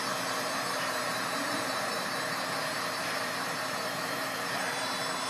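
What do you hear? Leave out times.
DeWalt heat gun running steadily, its fan blowing a constant rush of hot air with a faint steady whine, used to heat out a scratch in marine-grade polymer.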